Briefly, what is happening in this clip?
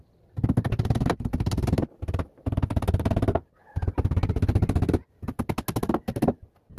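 Utility knife scraping and cutting wood in a long series of short rasping strokes, with abrupt silences between them.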